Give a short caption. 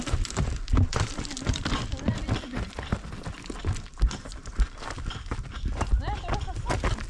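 Footsteps crunching and scraping on loose stones and gravel as people walk down a rocky slope, irregular and close.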